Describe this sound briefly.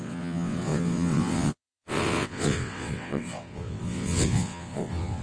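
Chef's knife chopping yardlong beans (sitaw) on a wooden cutting board: irregular sharp knocks of the blade striking the board, over a steady low background noise.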